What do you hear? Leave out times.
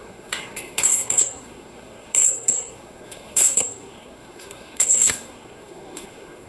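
Stick arc welder tack-welding square hollow steel pipe.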